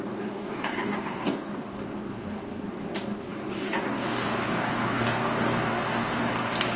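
Kitchen food prep: a steady low hum under a few scattered light knocks and clicks from knife work on a plastic cutting board. The background noise grows louder about three and a half seconds in.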